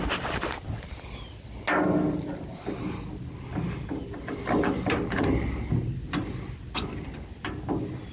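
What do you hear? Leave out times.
Metal clicks and knocks from working on the steel cab door and its locking handle hardware of an M35A2 army truck.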